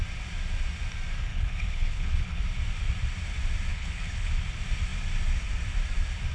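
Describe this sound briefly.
Rushing airflow of paraglider flight buffeting an action camera's microphone: a steady, heavy low rumble with no break.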